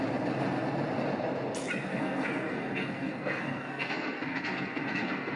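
Small board wheels rolling over a hard surface in played-back skate footage: a steady rolling rumble with a few sharp clacks about one and a half to three seconds in.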